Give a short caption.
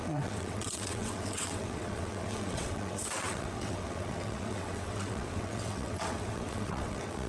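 Meat cleaver chopping crispy-skinned deep-fried pork belly on a plastic cutting board.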